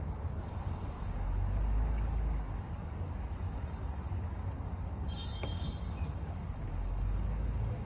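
Tour bus engine and road rumble heard from the open top deck, swelling a little twice. There is a short hiss about half a second in and a brief high-pitched ring or squeal a little past halfway.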